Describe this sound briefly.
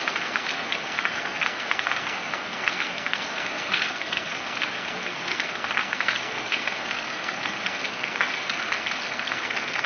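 Heavy rain pouring down steadily: a dense, even hiss made of countless fine drop impacts.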